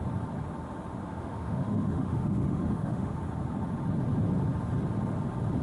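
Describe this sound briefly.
Grand Central Class 180 diesel multiple unit running slowly into the platform.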